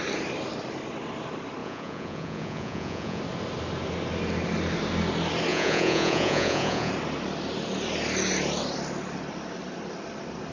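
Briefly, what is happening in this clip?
Street traffic passing close by: motor scooters and cars driving past one after another, each pass swelling and fading, about six in all, over a steady low hum of engines.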